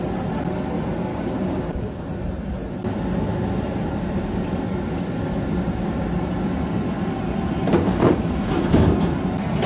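Steady rushing of a gas-fired steamer for rice noodle rolls and its escaping steam. A few sharp metallic clatters from steel trays and utensils come near the end.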